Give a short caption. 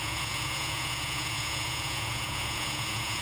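Cessna 150M's four-cylinder Continental O-200 engine and propeller running throttled back for landing, mixed with heavy rushing airflow over the wing-mounted camera.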